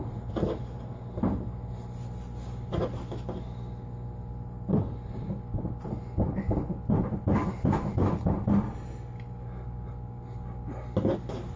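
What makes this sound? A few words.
pasta machine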